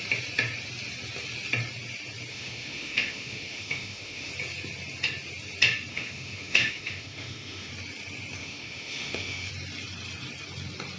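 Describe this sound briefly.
Fish pota frying in hot oil in a kadhai: a steady sizzle with scattered sharp pops of spattering oil.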